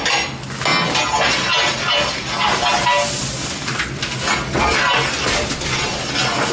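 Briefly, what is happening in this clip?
A steady hiss of steam being blown off.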